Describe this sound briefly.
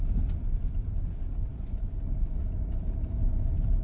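SsangYong Rexton Sports pickup being driven, a steady low rumble of engine and running gear with a faint constant hum and occasional light ticks.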